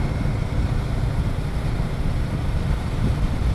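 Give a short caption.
Riding noise from a Royal Enfield Himalayan 450 motorcycle under way: wind buffeting the camera microphone over a steady low rumble from the moving bike.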